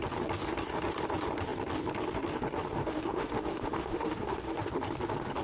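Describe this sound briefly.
Spirograph drawing: a pen tip scratching around the paper as the plastic gear wheel rolls inside the toothed ring, a fast, continuous scratchy rattle.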